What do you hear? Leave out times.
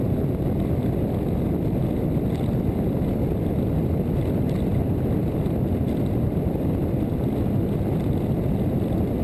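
Motorcycle riding at road speed: a steady, loud rush of wind buffeting the bike-mounted camera's microphone, blended with the engine's drone and tyre noise.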